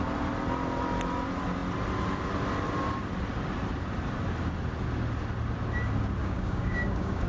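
Triumph TR7 race car engine heard from inside the cabin, pulling hard down a straight with its pitch climbing, then backing off as the car brakes for a corner in the second half. Heavy road and wind noise runs under it.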